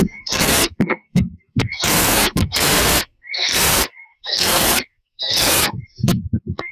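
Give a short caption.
Barn owl owlets hissing in the nest box.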